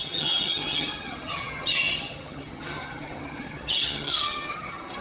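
Budgerigars chattering, with short high squawks and chirps coming in irregular bursts, the loudest about one and a half seconds in and again around three and a half seconds in.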